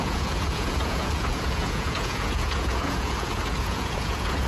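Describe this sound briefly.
Steady rain falling, with a low rumble of strong wind underneath.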